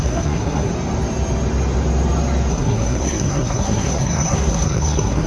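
Cabin noise inside a moving MAN NG363F articulated diesel bus: a steady low engine drone under road noise, with a thin high whine above it. The low drone drops away about halfway through.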